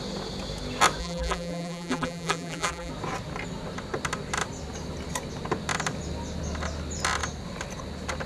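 Scattered light clicks and taps of tools and metal parts being handled while a motorcycle carburetor is refitted to its intake manifold.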